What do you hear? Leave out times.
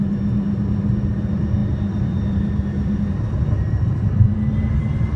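Light-rail car running, heard from inside: a steady low rumble and hum.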